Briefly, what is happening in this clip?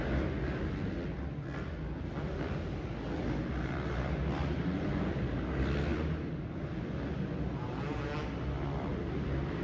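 A pack of 450-class motocross dirt bikes racing round an indoor arenacross track, several engines revving up and falling off as the riders take the jumps and corners.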